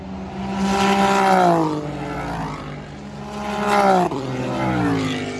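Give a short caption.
Race cars passing at speed close by, one after another, each engine note dropping in pitch as the car goes past. Gear changes are heard between the passes.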